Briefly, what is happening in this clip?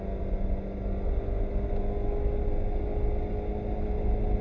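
Mazda Miata race car's four-cylinder engine heard from inside the cabin under sustained load.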